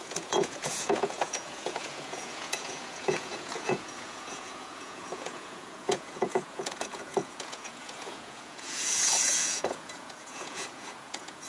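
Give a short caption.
Scattered clicks, taps and light clatter of hand work, as wooden strips and aluminium pipes are handled and set on fibreglass hulls.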